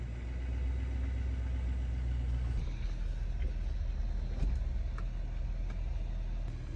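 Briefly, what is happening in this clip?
Pickup truck engine and road noise heard from inside the cab while driving.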